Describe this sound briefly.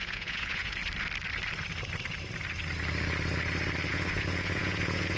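Motorcycle engine running under way, with wind rushing over the microphone.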